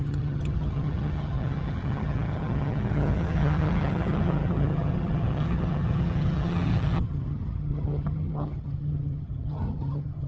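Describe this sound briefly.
Road traffic: a steady low engine hum.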